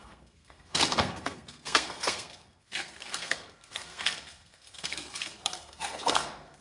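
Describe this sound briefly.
Footsteps crunching and scraping over a gritty, debris-strewn floor.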